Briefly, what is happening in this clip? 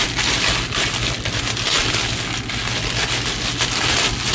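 Clear plastic packaging bag crinkling and rustling in irregular bursts as it is handled and opened to get a plush dog toy out.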